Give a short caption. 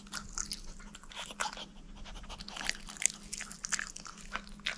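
A chihuahua chewing and crunching on a piece of cooked chicken, a long run of irregular wet crunches and clicks. A low steady hum sits underneath.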